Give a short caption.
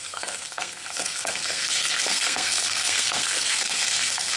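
Cumin seeds and bay leaves sizzling in hot mustard oil in a clay pot.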